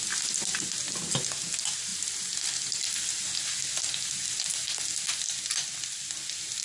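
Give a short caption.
Sausage links frying in a cast iron skillet: a steady sizzling hiss with frequent small crackling pops of spitting fat.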